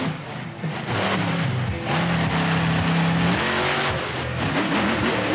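Monster truck engine revving hard, its pitch swinging up and down, held steady for over a second in the middle, then climbing again as the truck powers up onto the crushed cars.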